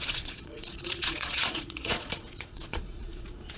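Foil trading-card pack wrappers crinkling as Bowman Chrome football packs are torn open and handled by hand, in irregular crackles, loudest about one and a half seconds in.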